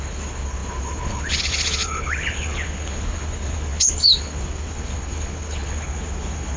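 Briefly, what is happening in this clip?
Japanese tit (Parus minor) calling close by.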